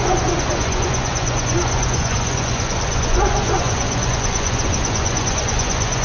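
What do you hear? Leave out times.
Night insects trilling steadily in a high, fast-pulsing drone over a low wind rumble.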